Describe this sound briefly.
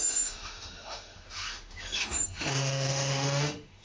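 Compressed air hissing out at a narrow-gauge railcar's coupling.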